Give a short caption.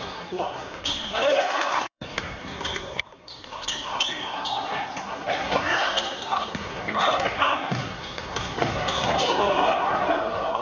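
Basketball game sound in an echoing gym: the ball bouncing on the hardwood court amid players' and spectators' shouts.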